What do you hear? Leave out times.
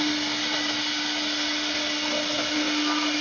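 CNC router spindle running a profile bit through a wooden panel: a steady whine over the hiss of the cut, swelling slightly now and then as the cutter moves along.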